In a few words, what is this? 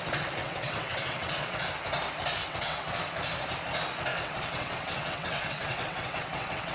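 motorcycle engine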